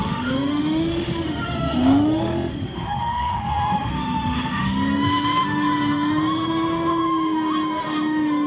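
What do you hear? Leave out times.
Holden Commodore VE SS-V's V8 revved hard through a continuous drift, its note rising and falling with the throttle over steady tyre squeal.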